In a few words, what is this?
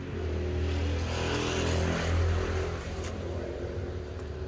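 vehicle engine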